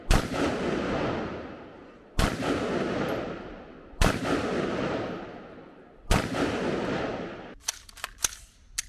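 Four shots from a .223 Remington carbine, about two seconds apart, each followed by a ringing echo, fired while sighting in the rifle's optic. A few light clicks near the end.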